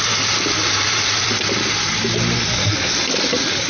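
Raw chicken pieces sizzling in hot oil in a metal pot: a steady hiss, with a light click about one and a half seconds in.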